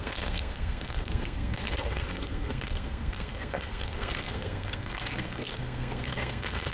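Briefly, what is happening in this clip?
Thin clear plastic bag crinkling in irregular crackles as gloved hands work a new tail-light bulb out of it.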